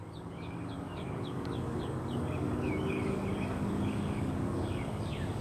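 A bird chirps in quick descending notes, about three a second at first and longer downward sweeps near the end. Under it, a low droning hum from an approaching diesel freight train grows steadily louder.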